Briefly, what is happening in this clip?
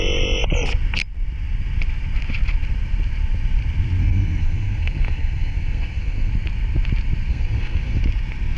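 Fast-flowing river water rushing below a waterfall, a steady low noise, with wind buffeting the microphone and a few brief clicks.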